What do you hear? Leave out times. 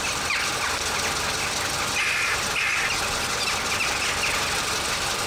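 Short, high squeaky animal calls, a handful at irregular intervals, some dropping in pitch, over a steady hiss.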